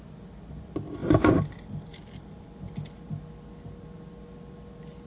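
RJ45 crimping tool picked up and handled on a wooden tabletop: two sharp clacks in quick succession about one and a half seconds in, then a few faint ticks.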